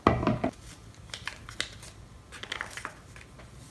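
Paper packet of powdered pretzel mix crinkling and rustling in the hands as it is tipped and poured into a plastic mixing bowl, in scattered short crackles, with a brief louder bump about a third of a second in.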